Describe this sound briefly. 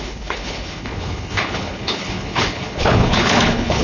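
Clicks and knocks of a wooden door's latch and lock being worked as it is opened.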